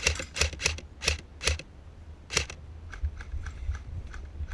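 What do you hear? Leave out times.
Airsoft rifle firing single shots, each a sharp click.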